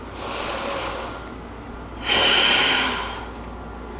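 A woman breathing audibly with the effort of lunges and squats: three quiet breaths, each about a second long and about two seconds apart, the middle one loudest.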